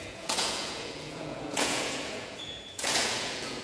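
Badminton rally: rackets striking the shuttlecock three times, sharp cracks about a second and a quarter apart, echoing in a large hall.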